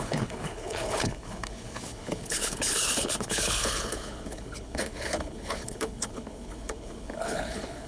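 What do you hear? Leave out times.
Scattered clicks, knocks and rustles from handling inside a car's cabin, with keys jangling, and no engine running.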